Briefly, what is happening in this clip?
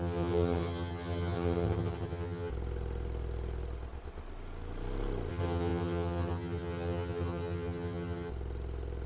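Sundown Audio SD4 8-inch shallow-mount prototype subwoofer playing free air on a test bench: deep bass tones that glide up and down in pitch.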